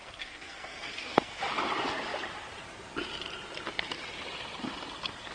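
Scattered light clicks and handling noise from hands working a wooden stake and a metal fish stringer clip, over small waves washing on the sandy shore.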